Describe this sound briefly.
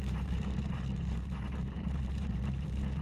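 Polaris Ranger side-by-side UTV engine running steadily as it drives over a rough, rocky dirt trail.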